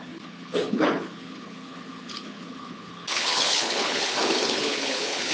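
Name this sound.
tap water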